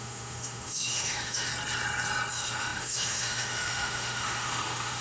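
Tempura batter dropped into hot frying oil, sizzling from about half a second in and going on steadily: the cook's check of the oil temperature, here for frying at medium heat.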